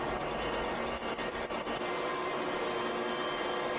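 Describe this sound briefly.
Radial-arm drill press running with a steady hum.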